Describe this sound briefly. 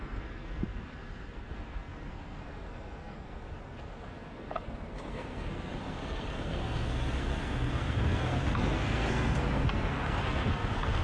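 City road traffic.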